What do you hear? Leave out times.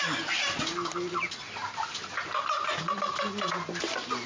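A flock of six-week-old Ross 308 broiler chickens clucking, with many short calls overlapping throughout.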